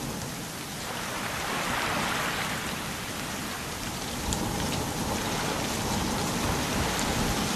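Small waves lapping and washing onto a sandy beach: a steady hiss of water that swells about two seconds in and again about halfway through.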